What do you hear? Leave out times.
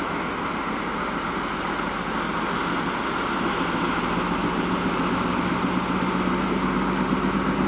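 Two-section 2M62 diesel locomotive's two-stroke 14D40 engines working under load as it pulls a passenger train away from a stop: a steady low engine drone that grows steadily louder as the locomotive draws near.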